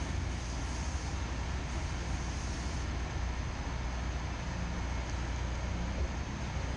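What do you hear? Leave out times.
Steady low rumble of city traffic.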